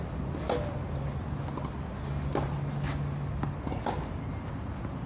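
Tennis ball hit with rackets in a groundstroke rally: four sharp hits, about one and a half to two seconds apart, with fainter knocks between.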